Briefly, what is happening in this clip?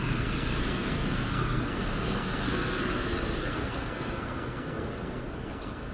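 Road traffic on a busy multi-lane city avenue.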